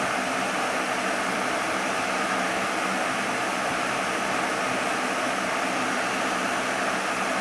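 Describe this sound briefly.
Electric fan running: a steady, even rushing noise with a faint low hum under it.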